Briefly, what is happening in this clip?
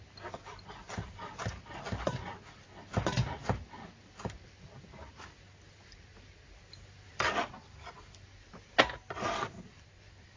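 Knife cutting up vegetables by hand, a series of irregular knocks and short scraping cuts.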